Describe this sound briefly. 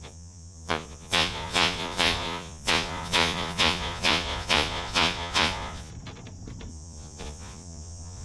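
Hammer blows on a wall of bamboo poles.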